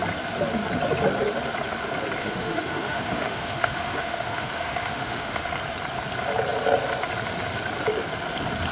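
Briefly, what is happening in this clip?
Underwater ambience recorded on a scuba dive: a steady hiss and hum.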